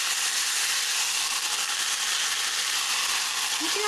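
Marinated skirt steak sizzling steadily as it sears in a hot cast-iron grill pan, pressed flat to take grill marks.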